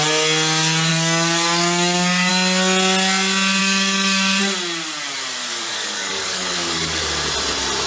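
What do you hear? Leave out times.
Hercules motorcycle's tuned 94 cc single-cylinder two-stroke reed-valve engine, fitted with a test expansion exhaust, run at full throttle in sixth gear on a dynamometer, its revs and pitch climbing steadily.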